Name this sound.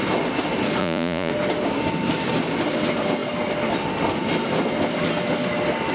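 train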